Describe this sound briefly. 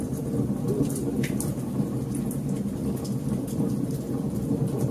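Wood fire burning in a fireplace: a steady low rumble of flames with frequent small, sharp crackles and pops from the burning logs.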